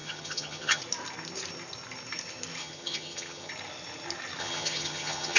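Churro dough frying in hot oil: a steady sizzle with small crackling pops as fresh dough is pressed from a metal sev press into the pan. A sharp knock near the end.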